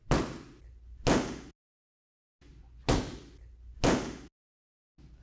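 An Eskrima stick striking a free-standing punching bag: four sharp hits in two pairs, about a second apart. Each pair sets the dull thud of hitting with too much of the stick against the sharp crack of a hit with the tip.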